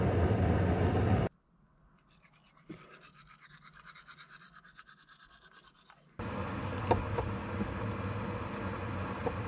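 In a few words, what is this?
camp stove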